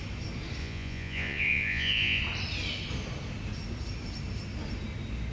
Aronia, Italy. Early morning - blackbird, lonely walker.
Italy, street, blackbird, footsteps, Arona